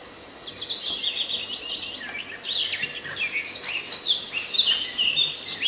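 Songbirds chirping and singing: many quick, high, falling notes, with a rapid high trill starting near the end.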